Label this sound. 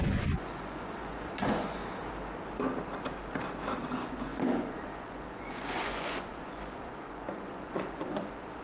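bottle jack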